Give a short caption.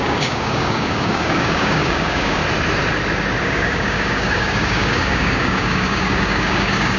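Real vehicle engine sounds dubbed over model cars.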